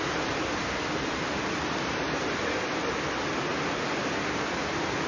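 Heavy tropical downpour: a loud, steady rush of rain pouring down.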